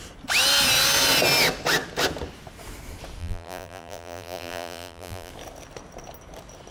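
A cordless drill-driver whirs for about a second, its pitch rising and then holding, and stops with a click as it drives a roofing screw into the corrugated iron sheet. Faint scuffs and light knocks follow.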